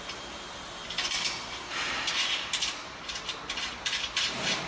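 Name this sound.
hose fitting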